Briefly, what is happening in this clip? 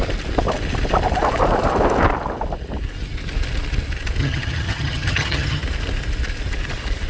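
Downhill mountain bike ridden fast down a dirt trail: wind rushing over the camera microphone, with tyre noise and the knocks and rattles of the bike over bumps.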